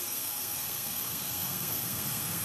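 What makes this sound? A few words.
hot air station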